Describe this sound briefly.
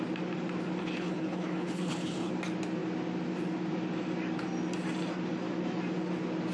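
A steady low hum with scattered light clicks and taps.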